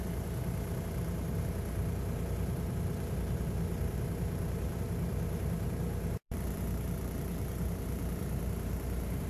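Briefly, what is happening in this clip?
Air-powered paint can shaker agitating a clamped gallon can of paint.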